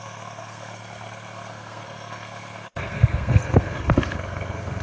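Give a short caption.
Fishing boat's engine running as a faint steady low hum.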